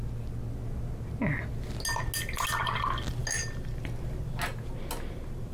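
A paintbrush rinsed in a glass jar of water, its handle clinking against the glass in a quick run of ringing taps about one and a half seconds in, followed by a few lighter single taps.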